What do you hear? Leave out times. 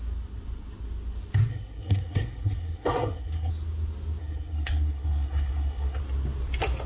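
Small sharp clicks and taps of tools and parts being handled during phone disassembly, over a low rumble.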